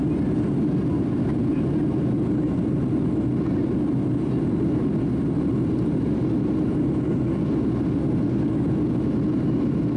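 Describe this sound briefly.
Boeing 757 jet engines and rushing airflow, heard from inside the passenger cabin as a steady, low roar at climb power during the climb-out after takeoff.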